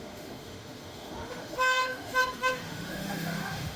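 A vehicle horn honking three short times, starting about two seconds in, followed by a low engine hum near the end.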